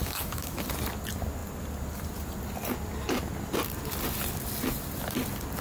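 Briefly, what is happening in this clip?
Irregular light clicks and taps on a tile floor as a cat paws at a redclaw crayfish, whose legs and claws scrape against the tiles.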